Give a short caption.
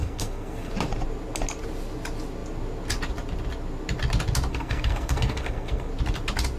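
Typing on a computer keyboard.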